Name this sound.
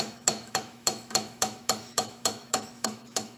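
dead blow hammer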